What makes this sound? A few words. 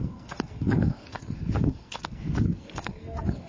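handling noise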